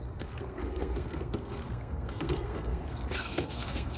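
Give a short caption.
Crawfish and broth sloshing quietly in a pot as they are stirred and turned with a wire-mesh skimmer and tongs, with a few sharp clinks of the metal utensils against the pot.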